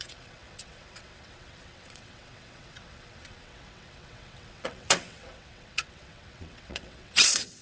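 Scattered clicks and knocks of parts and tools being handled, over a low steady hum. A louder scraping clatter comes just before seven and a half seconds in, followed by a few quick knocks.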